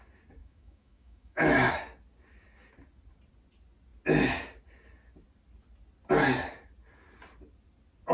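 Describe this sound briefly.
A man's hard, voiced breaths out, one with each rep of a set of resistance-band calf raises.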